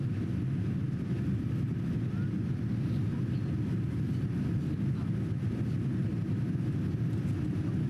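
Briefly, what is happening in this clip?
Cabin noise inside a Boeing 787-9 airliner in the climb after takeoff: engines and airflow make a steady low roar.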